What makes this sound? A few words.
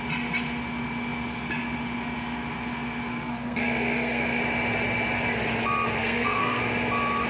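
track machine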